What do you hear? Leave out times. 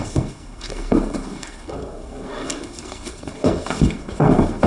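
Books being set down into a cardboard box.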